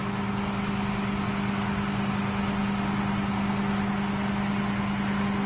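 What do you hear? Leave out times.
Diesel engine of a 2002 Sterling LT8500 rear-loader garbage truck running at steady raised revs, driving the body's hydraulics as the tailgate is lowered.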